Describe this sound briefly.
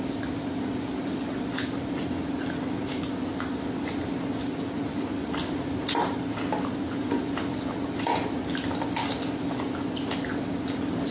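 Hand-eating from a stainless steel plate.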